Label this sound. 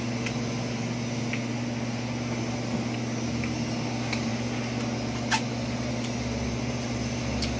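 machine hum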